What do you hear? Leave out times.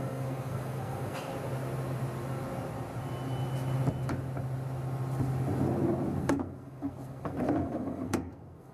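The sliding enclosure doors of a Toyoda FA450 horizontal machining center are pulled open by hand.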